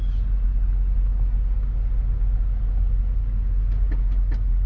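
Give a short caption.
A 2003 Cadillac DeVille's 4.6 Northstar V8 idling steadily with a low rumble, heard from inside the cabin.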